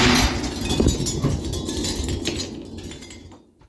Sound effects > Objects / House appliances
GLASBrk Lightbulb Pop, Shatter, Simulated Nicholas Judy TDC
A lightbulb popping and shattering. Simulated.
Phone-recording, pop, shatter